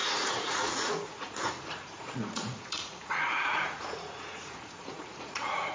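Someone eating from a hot pot: slurping a mouthful of food, then chopsticks clicking against a steel pot and bowl, with a short louder burst of noise about three and a half seconds in.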